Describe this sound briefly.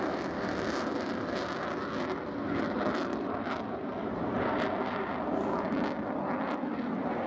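McDonnell Douglas F/A-18C Hornet's twin General Electric F404 jet engines, heard as loud, steady jet noise as the fighter flies past.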